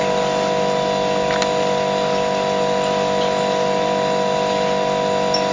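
Refrigerator humming steadily, its motor making a low, even drone with several fixed tones.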